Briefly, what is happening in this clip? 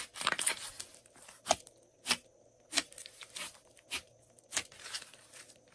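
Thick glossy slime being pressed and squeezed by hand, giving irregular sharp pops and crackles as trapped air bursts out of it.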